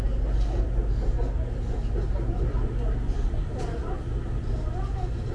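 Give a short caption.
Interior of a moving BTS Skytrain carriage: the steady low rumble of the elevated train running along its track, with faint passenger voices in the background.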